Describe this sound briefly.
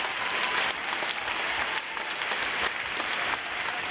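A large concert audience applauding steadily, with a few long cheers from single voices over the clapping.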